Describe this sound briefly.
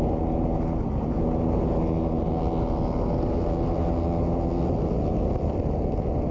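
Motorcycle engine running under way.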